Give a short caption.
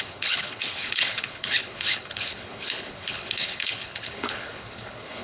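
Telescopic tenkara rod being collapsed, its sections sliding and clicking into one another.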